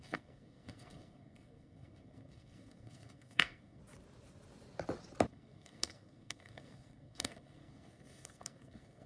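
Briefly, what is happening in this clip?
Scattered light clicks and taps of packaging being handled.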